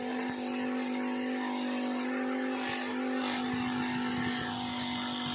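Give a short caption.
Electric angle grinder running at full speed with a glue-stiffened cloth disc in place of a cutting wheel, a steady motor hum.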